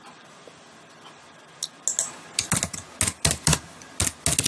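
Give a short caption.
Typing on a computer keyboard to enter a login name and password. A few keystrokes come first.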